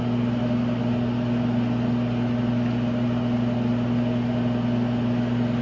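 Steady low hum with a faint hiss, unchanging throughout: room tone from a running appliance or fan motor.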